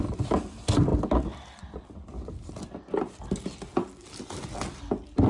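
A cardboard board-game box being handled and opened, with plastic wrap rustling and crinkling and scattered knocks and clatters. The loudest knock comes about five seconds in.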